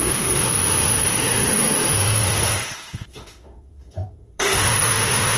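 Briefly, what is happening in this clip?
Power tools running.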